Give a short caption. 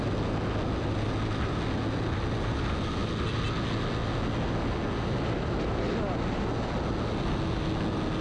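Honda Wave underbone motorcycle's single-cylinder four-stroke engine running steadily at high revs, heard from the rider's seat.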